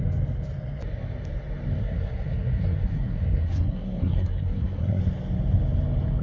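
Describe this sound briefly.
Steady low rumble with a throbbing pulse, holding level throughout with small swells.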